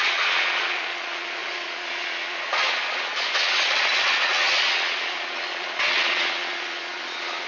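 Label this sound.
factory machinery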